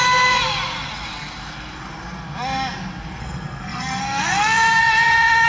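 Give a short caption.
Small nitro engine of a Carson Specter 1:8 RC buggy revving hard.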